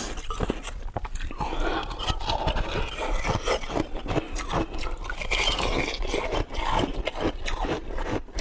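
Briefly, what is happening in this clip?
Shaved ice being bitten and chewed close to the microphone: a dense, continuous run of crisp, crackling crunches.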